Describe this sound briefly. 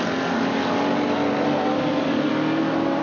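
Historic racing car engines passing one after another on a wet track, each revving up and dropping back through gear changes, over a steady hiss of tyres on wet tarmac.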